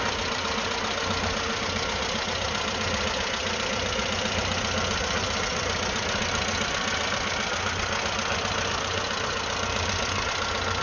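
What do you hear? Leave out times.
1966 Case 530 tractor's LP-gas four-cylinder engine idling steadily, with the engine newly brought back to running.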